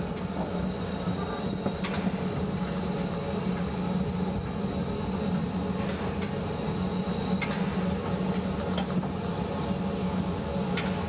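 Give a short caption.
Steam locomotive 99 236, a Harz narrow-gauge 2-10-2 tank engine of DR class 99.23–24, with its machinery running.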